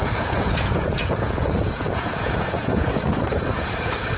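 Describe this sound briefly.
Down-the-hole rock-drill hammer percussing into rock on a skid-steer-mounted MO57 drill: rapid hammering under a steady rush of compressed air blowing cuttings out of the hole, with engine noise underneath.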